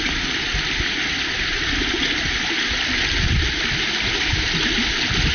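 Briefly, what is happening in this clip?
A shallow stream running and splashing through a stone bridge arch.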